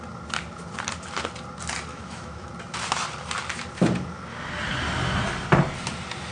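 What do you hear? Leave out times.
Paper microwave-popcorn bag being unfolded and handled.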